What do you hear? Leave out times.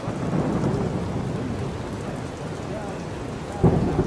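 Thunder rumbling over steady rain.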